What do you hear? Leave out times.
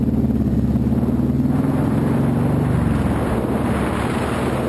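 A vehicle's engine running.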